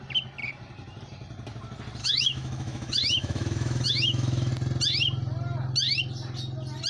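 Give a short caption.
Long-tailed shrike (cendet) calling: a quick run of short chattering notes.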